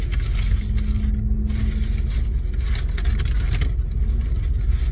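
Paper sandwich wrapper crinkling and rustling as a sub is peeled open, over the steady low rumble of an idling car.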